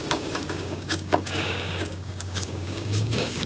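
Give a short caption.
Light clicks and taps of hands working a plastic tractor grille and setting its screws, over a faint steady low hum.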